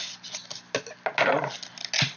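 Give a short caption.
Cardboard and plastic packaging being handled and opened.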